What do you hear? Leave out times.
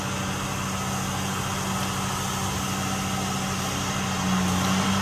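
Tracked dredging excavator's diesel engine running steadily as it works.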